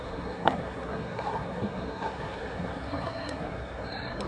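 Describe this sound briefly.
Kitchen handling sounds over a steady hum.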